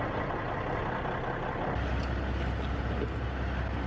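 Semi truck's diesel engine idling, a steady low rumble that grows louder about two seconds in.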